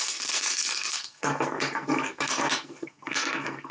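A deck of tarot cards being shuffled by hand: quick, irregular rustling and slapping of cards sliding against each other, in three runs with brief pauses between.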